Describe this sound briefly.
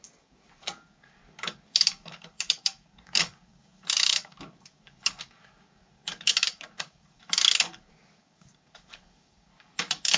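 Socket ratchet wrench clicking in short runs with pauses between them, as the cylinder head bolts are run down by hand to seat them before torquing.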